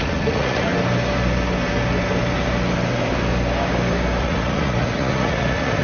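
An engine idling steadily, its low rumble swelling and easing about once a second.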